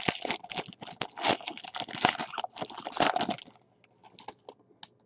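Foil wrapper of a 2018 Playbook football card pack crinkling and tearing as it is ripped open by hand, for about four and a half seconds, then a few faint ticks as the cards are slid out.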